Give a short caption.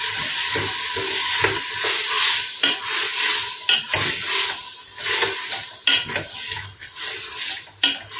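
Fried onions and tomato paste sizzling in oil in a pressure-cooker pot while a wooden spoon stirs them.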